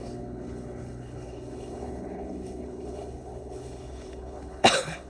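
A steady, low engine drone made of several even tones, which was taken earlier for a police helicopter overhead, with soft swishing of steps through long grass. About four and a half seconds in comes a single sharp knock.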